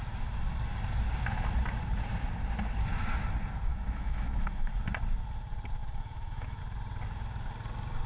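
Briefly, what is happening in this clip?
Wind buffeting an action camera's microphone while riding along a paved road, a steady low rumble with surging loudness.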